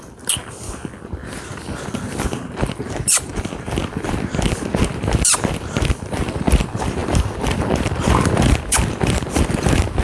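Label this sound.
horse hooves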